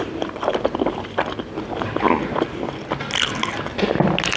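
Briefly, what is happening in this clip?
Close-miked eating of a cheese pizza topped with fries: bites into the slice and continuous chewing, full of short crunchy clicks and crackles.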